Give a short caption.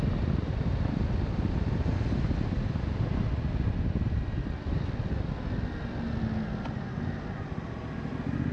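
Yamaha Tracer 7 motorcycle under way, mostly a steady rush of wind and road noise over its parallel-twin engine.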